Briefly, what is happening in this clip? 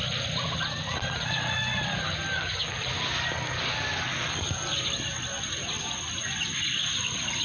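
Outdoor farm ambience: birds calling and a rooster crowing over a steady background hum and a thin high drone.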